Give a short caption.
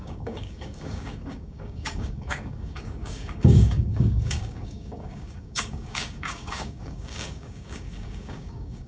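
Close-up chewing and crunching of spicy raw-shrimp laab and fresh lettuce leaves, with many small irregular wet mouth clicks and smacks.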